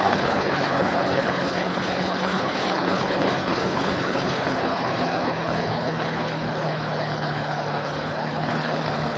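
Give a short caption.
Motorcycle engine running on the move, heard from the bike itself, its pitch stepping up and down a few times, over a steady rush of wind and road noise.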